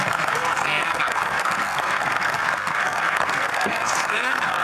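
A crowd of members of parliament applauding steadily, with many voices shouting and cheering over the clapping.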